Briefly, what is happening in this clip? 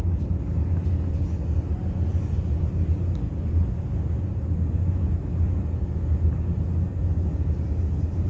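Steady low rumble of room background noise, with a few faint light ticks over it.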